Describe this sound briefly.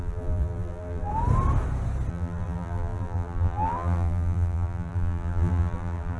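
Police motorcycle running at low speed.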